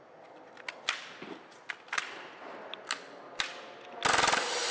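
Action Army AAP-01 gas blowback airsoft pistol: several sharp metallic clicks and clacks as its slide is worked by hand to free a nozzle stuck forward. About four seconds in it suddenly fires a loud, very rapid full-auto burst, a runaway the shooter could not stop, the sign that the pistol is broken.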